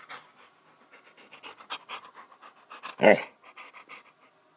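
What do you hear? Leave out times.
Alaskan Malamute moaning at its owner.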